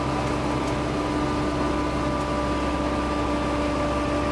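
Ride train's engine running at a steady speed: a constant low hum with a steady whine above it.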